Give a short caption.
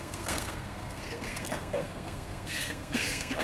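A run of sharp knocks and scrapes on asphalt as a person falls to the ground, over a steady low rumble.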